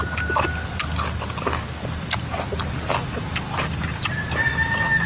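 A person chewing crisp slices of unripe green mango, with sharp crunches at irregular intervals.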